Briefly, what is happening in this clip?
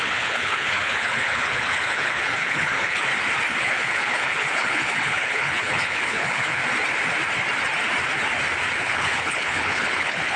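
Heavy tropical downpour: a loud, steady, dense hiss of rain pelting a flooded street, with vehicles now and then churning through the floodwater.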